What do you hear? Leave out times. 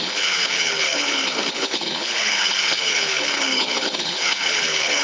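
Yamaha Blaster's single-cylinder two-stroke engine running on the stand.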